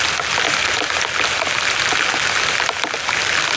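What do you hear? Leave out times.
Steady rain falling, with many sharp individual drop hits.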